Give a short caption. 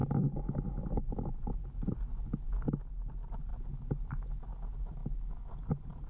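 Underwater pond sound as picked up by a submerged camera.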